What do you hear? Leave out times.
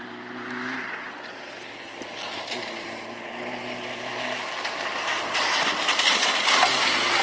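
Peugeot 205 rally car driven hard on a wet gravel track.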